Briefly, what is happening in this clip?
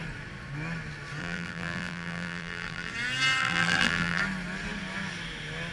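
Ski-Doo 800 E-TEC two-stroke snowmobile engine revving up and down again and again as the sled is ridden through snow, with a steady rush of wind over the microphone.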